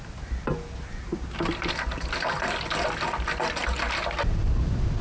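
Hydrogen peroxide pouring from a bottle into a large, empty plastic water can, splashing and gurgling as it fills, beginning after a click about a second in.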